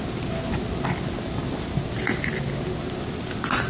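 A few faint clicks and taps from small dip powder jars being handled and set down, with the sharpest click about two seconds in and another near the end.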